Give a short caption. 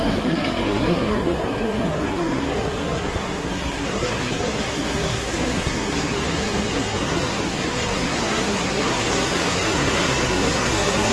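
Steady rush of sea waves washing on the shore, with wind on the microphone.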